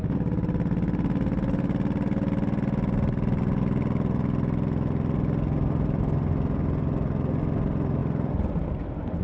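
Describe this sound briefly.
Honda Shadow 1100's V-twin engine running steadily under way.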